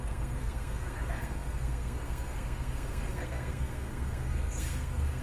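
Interior of a moving city bus: a steady low rumble of engine and road noise, with a brief hiss near the end.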